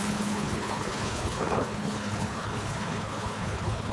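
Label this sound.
excavator engine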